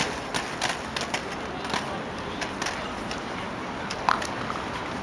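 Inline skates rolling on asphalt, their wheels and frames giving off irregular sharp clicks and clacks, one louder click near the end, over a steady outdoor background hiss.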